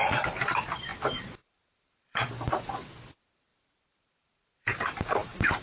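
Computer keyboard typing and clicking in three short runs of quick clicks, with dead silence between them.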